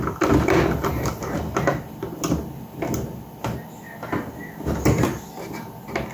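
Scattered small clicks and light knocks of a driver tool and hands working screws into the plastic body and backing plate of an RC truck while the rear light bar is fastened. The loudest click comes about half a second in.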